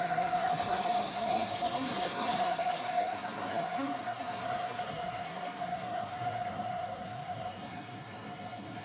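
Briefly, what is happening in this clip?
Passenger train hauled by an EU44 electric locomotive passing at speed.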